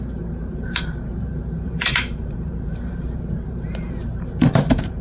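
Resin and metal fidget slider clicking sharply as its halves are slid in the hand: one click about a second in, two close together at about two seconds, and a quick cluster of louder clicks near the end.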